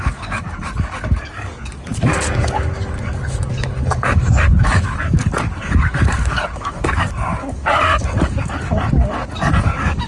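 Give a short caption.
American Bully dog panting, with scuffling and knocking from movement throughout.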